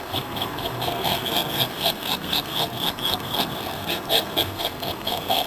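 A laughing voice, cackling in quick, even pulses, about four a second, that keeps going without a break.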